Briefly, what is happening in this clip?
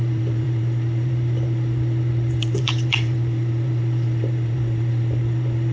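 Steady low hum of a quiet room.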